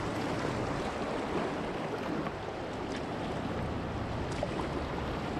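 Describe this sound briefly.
A steady rush of river water as a kayak runs through rapids, with wind noise on the microphone.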